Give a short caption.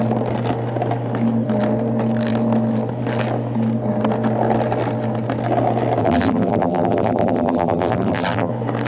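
Shark upright vacuum cleaner running over carpet: a steady motor hum and whine, with scattered ticks and crackles as bits of debris are sucked up the nozzle.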